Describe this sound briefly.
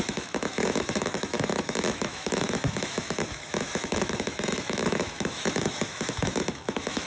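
Aerial fireworks display.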